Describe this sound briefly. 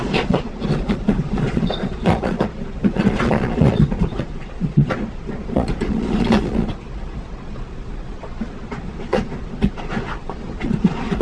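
Cardboard boxes rustling, scraping and knocking irregularly as cats shift about inside them, with a few sharper knocks.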